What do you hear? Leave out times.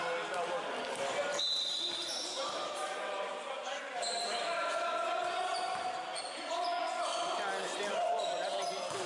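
Basketball being dribbled and bounced on a gym floor during live play, with sneakers squeaking and players calling out, all echoing in a large hall.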